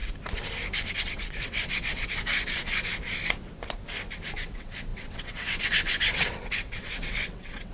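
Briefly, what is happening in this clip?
Sandpaper on a hand sanding block rasping against a small laser-cut plywood part in quick back-and-forth strokes.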